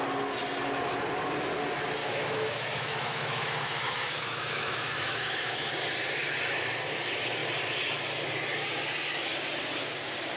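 Rebuilt Metra F40PH diesel locomotive under heavy throttle as it pulls away with its train of bilevel commuter cars. Its engine is a loud, steady low drone under the rush of the passing cars.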